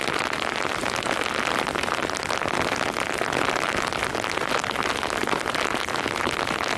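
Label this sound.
rain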